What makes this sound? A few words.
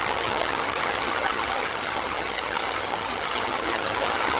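water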